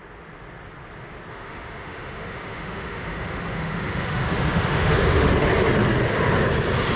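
Electric passenger train running along the track, its rumble and rail hiss building steadily to a peak about five seconds in, then fading.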